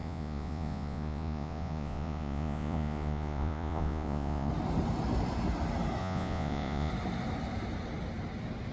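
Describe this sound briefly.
Road traffic with a bus engine running: a steady low rumble and hum.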